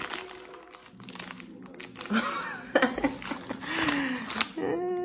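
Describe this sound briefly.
A crinkly plastic snack bag of Cheetos being torn open and crumpled in the hands.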